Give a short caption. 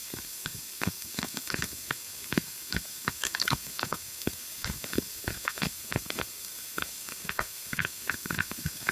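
A dog gnawing a hard chew bone close to the microphone: irregular crunching and clicking bites.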